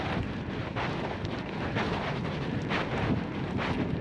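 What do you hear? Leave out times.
Wind noise on a bicycle-mounted GoPro's microphone while riding over a snow-covered street: a steady low rumble with short, irregular hissing surges.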